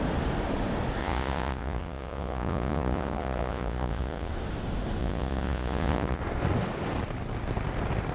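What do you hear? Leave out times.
Loud wind rushing and buffeting over the camera's microphone during parachute canopy flight.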